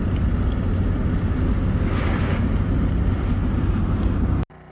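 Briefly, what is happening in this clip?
Cabin noise of a van driving: a steady, loud low rumble of engine and road.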